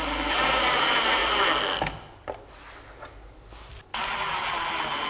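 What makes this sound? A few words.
cordless drill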